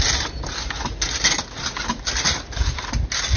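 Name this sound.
tree climbing device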